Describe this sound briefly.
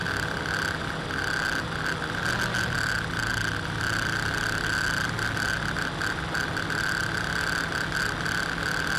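WLtoys V303 Seeker quadcopter's motors and propellers in flight, picked up by the camera on board: a loud, steady high whine over a low hum.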